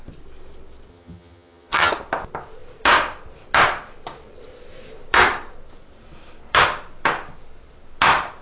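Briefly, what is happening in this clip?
Metal bench scraper chopping cold butter cubes into flour.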